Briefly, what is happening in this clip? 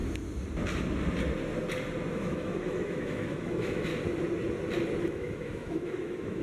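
Subway train running at speed with a loud rush of wheel and motor noise.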